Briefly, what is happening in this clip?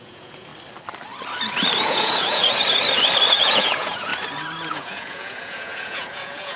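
Electric motor and drivetrain of an RC scale crawler truck whining, the pitch wavering with the throttle, as the truck drives through muddy water with splashing.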